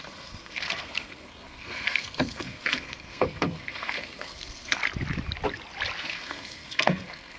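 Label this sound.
paddle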